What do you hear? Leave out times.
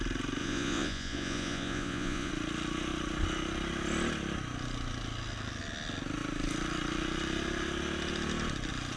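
Dirt bike engine heard from on the bike, revving up and falling back again and again as it rides a rough dirt trail.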